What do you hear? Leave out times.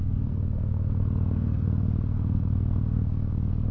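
Harley-Davidson Softail Deluxe's V-twin engine running steadily under way at road speed.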